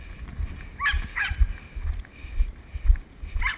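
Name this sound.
footsteps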